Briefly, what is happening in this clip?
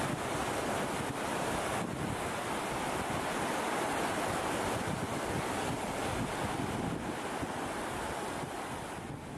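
Sea surf washing on a beach, a steady rush of noise, with wind on the microphone.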